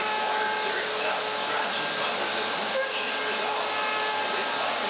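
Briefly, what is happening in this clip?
4-axis CNC router milling stacked plywood: the spindle and cutter run steadily, a continuous cutting noise with several held whining tones through it.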